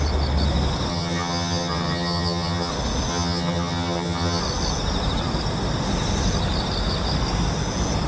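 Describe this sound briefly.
Insects chirping in a reedbed.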